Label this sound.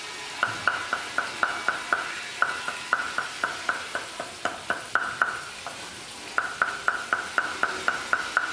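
cleaver chopping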